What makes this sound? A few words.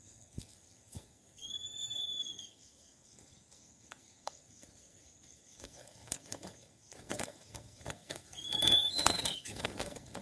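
bird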